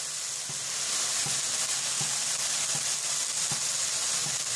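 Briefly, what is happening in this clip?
Fish, tomatoes and long beans sizzling in a hot wok while being stir-fried, a spatula knocking and scraping against the wok many times.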